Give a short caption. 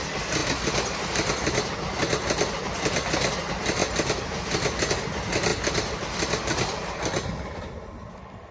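Coaches of an Indian Railways express train running past at speed.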